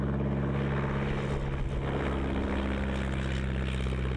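De Havilland Chipmunk's 6.1-litre air-cooled inline-four Gipsy Major engine and propeller running steadily as the plane passes along the runway, the engine note shifting slightly about halfway through.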